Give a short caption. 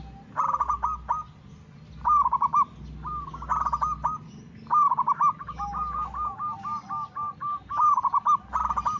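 Zebra dove (perkutut) cooing over and over.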